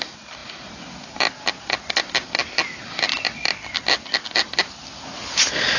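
Small irregular clicks and taps as a bolt is turned in gloved fingers against the nozzle of a thread-lock tube while the threads are coated, about three or four a second, followed near the end by a short rustle of handling.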